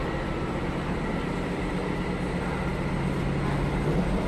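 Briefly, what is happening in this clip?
JR Hokkaido KiHa 201 series diesel railcar running along the line, its diesel engine under way over continuous rail and wheel noise.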